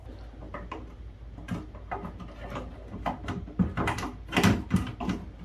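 Scattered light clicks, knocks and scrapes of hand work on a plastic electrical enclosure, with a small hand blade trimming the edge of a freshly hole-sawn opening. The handling knocks are loudest about four to five seconds in.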